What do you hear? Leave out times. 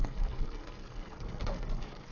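Metal spoon stirring and ladling curry gravy in a large metal pot, with scattered sharp clinks and scrapes of the spoon against the pot over a steady simmering hiss from the curry.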